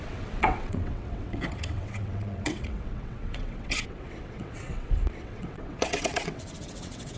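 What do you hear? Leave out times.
A string of sharp clicks, taps and small metal knocks as metal parts and tools are handled on a workbench.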